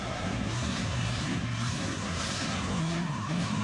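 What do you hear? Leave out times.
Monster ride truck's engine running and revving as the truck crawls over junk cars and drives across the field, its note rising and falling in pitch.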